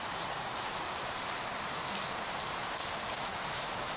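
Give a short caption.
Steady rain-like hiss with faint scattered ticks, strongest high in pitch.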